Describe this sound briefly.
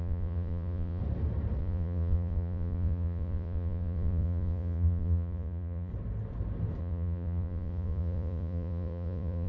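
Car driving, heard from inside the cabin: a steady low rumble of engine and tyres on the road.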